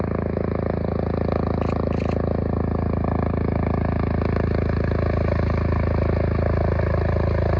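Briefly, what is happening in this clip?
Air ambulance helicopter approaching to land: a steady rotor and turbine sound that grows gradually louder as it comes closer.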